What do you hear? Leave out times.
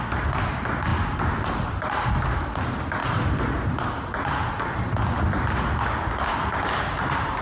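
Table tennis ball being struck back and forth in a rally.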